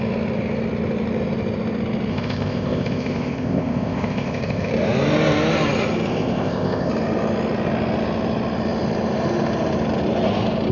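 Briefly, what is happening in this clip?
An engine running steadily at one pitch.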